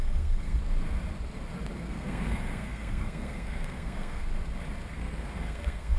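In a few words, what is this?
wind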